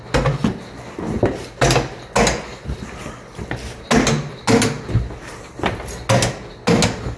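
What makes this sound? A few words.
knocks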